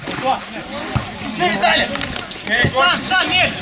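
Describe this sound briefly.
Footballers calling and shouting to each other across the pitch, too far off to make out. The ball is kicked with a sharp thud several times in between.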